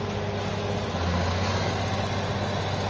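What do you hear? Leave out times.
Crawler bulldozer's diesel engine running steadily as the machine works, its note shifting briefly a few times.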